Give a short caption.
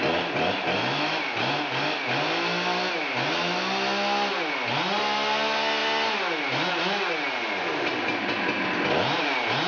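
Husqvarna 372 XPW two-stroke chainsaw revved up and down several times.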